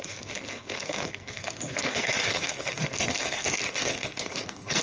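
Clear plastic zip-top bag crinkling as it is handled and shaken out, with loose potting soil falling from it into the dish. The rustling is loudest about one and a half seconds in and again near the end.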